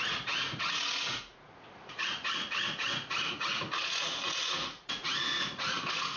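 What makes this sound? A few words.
impact driver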